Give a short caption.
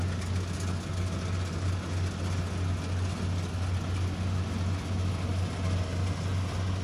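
Diesel engine of a tracked rice combine harvester running steadily as it cuts, a low, even hum that grows gradually louder as the machine comes closer.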